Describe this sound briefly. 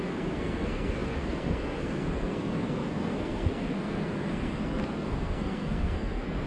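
Steady rushing of wind on the microphone mixed with the wash of surf on the beach, an even noise with no breaks.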